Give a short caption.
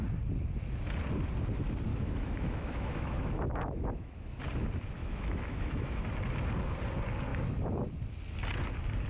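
Steady wind rushing over the microphone of a mountain biker's camera while riding downhill, mixed with the rumble of tyres rolling over dirt and gravel.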